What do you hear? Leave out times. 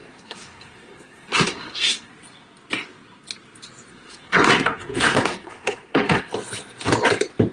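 Clear plastic packaging and cardstock being handled on a craft table.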